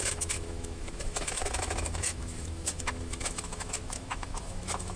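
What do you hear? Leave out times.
Irregular small clicks and scratches of a screwdriver and gloved hands working on the metal CPU heatsinks inside a Power Mac G5 case.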